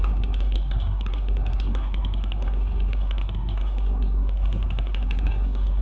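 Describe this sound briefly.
Continuous typing on a Cable Car Designs Prophet 60% custom mechanical keyboard with a half polycarbonate plate, lubed and filmed C3 Banana Split linear switches and GMK Bento R2 ABS keycaps: a steady stream of key clacks over a low hum.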